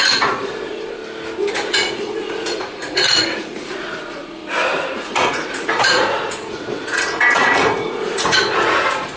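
Inspire cable machine clinking and clanking as it is worked through repetitions of cable Y raises: seven or so sharp metallic knocks at irregular intervals of about a second, from the weight stack and cable hardware.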